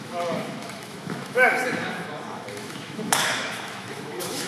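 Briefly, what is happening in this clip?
Knocks and clacks of long staff weapons striking each other and armour during a fencing bout, with sharp shouts between blows.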